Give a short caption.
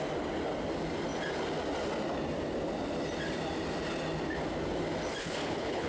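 Freight train of enclosed autorack cars rolling past close by.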